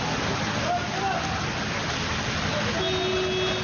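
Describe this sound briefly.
Heavy rain pouring onto a wet asphalt road: a steady, dense hiss of drops hitting the surface.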